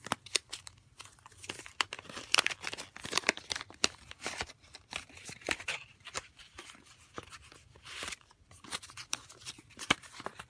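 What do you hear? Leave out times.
Small kraft paper envelope being handled and opened, with irregular paper crackles and rustles as a folded paper tag is pulled out of it.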